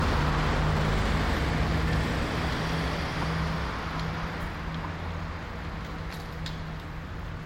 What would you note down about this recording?
"Phase II Sunday Coffee at Valentino park in the time of COVID19" soundwalk, Chapter LXXII of Ascolto il tuo cuore, città. I listen to your heart, city, Sunday May 10th 2020. First Sunday of Phase II, coffee at the Valentino Park kiosk, sixty one (but seventh day of Phase II) of emergency disposition due to the epidemic of COVID19, Start at 2:05 p.m. end at 3:04 p.m. duration of recording 58’55”, The entire path is associated with a synchronized GPS track recorded in the file downloadable here: